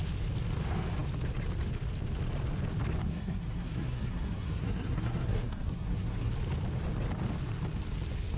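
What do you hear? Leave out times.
Kona Hei Hei mountain bike's tyres rolling over dry fallen leaves and dirt trail, with a steady crackle of leaves throughout. Wind rumbles steadily on the action camera's microphone underneath.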